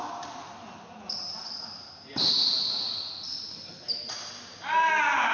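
Badminton rally in an indoor hall: four sharp racket hits on the shuttlecock, roughly one every second or so, each with a short hall echo, the third the loudest. Near the end a voice rises over the play.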